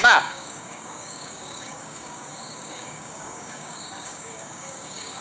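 Night insects, such as crickets, chirping steadily: a continuous high trill with softer chirps repeating about once a second. A brief loud burst sounds right at the start.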